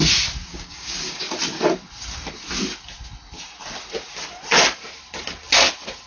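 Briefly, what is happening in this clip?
Sharp knocks and taps of bread-making, a wooden rolling pin and board handled while dough balls are worked on a floury cloth, with soft rustling between.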